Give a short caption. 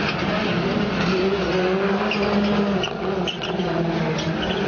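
Rallycross cars racing on the circuit, their engines revving up and down through gear changes.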